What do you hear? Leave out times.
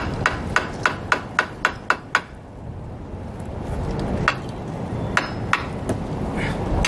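Hammer driving a nail into wood.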